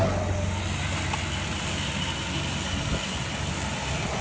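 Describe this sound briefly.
Multihog tool carrier's diesel engine running steadily under load, driving the hydraulic Mulag cable-barrier mower heads as they cut grass. The sound swells briefly a few times.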